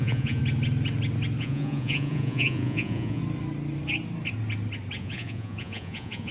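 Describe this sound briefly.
Hand milking a cow.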